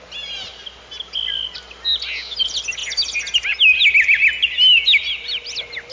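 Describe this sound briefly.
Songbirds singing: chirps, quick trills and whistled phrases from more than one bird, coming in short phrases with brief pauses between them.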